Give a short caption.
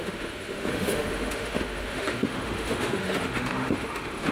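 Jeep Wrangler crawling slowly over a rocky trail, its engine running low under a steady rumble, with scattered crunches and clicks of loose stones and gravel.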